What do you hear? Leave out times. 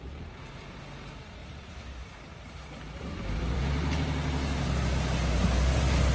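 DAF fuel tanker lorry's diesel engine driving through deep floodwater, its wheels throwing up rushing, splashing spray. Engine and water rise loud as it passes close.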